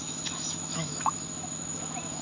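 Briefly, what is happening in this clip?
Steady high-pitched insect chorus of crickets with a low steady hum beneath it, and a few faint scattered clicks and chirps.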